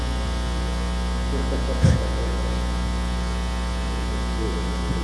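Steady electrical mains hum, with two faint, brief sounds, one about one and a half seconds in and one near the end.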